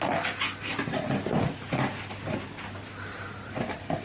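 Scattered light clicks and taps of plastic food boxes and cutlery being handled on a kitchen table, as a box of crispy fried shallots is opened and reached into.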